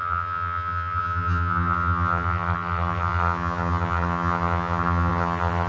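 A loud, steady rumbling noise effect that opens the track. A heavy low rumble sits under a hissing band, sounding like a vehicle or aircraft, with no instruments or voice yet.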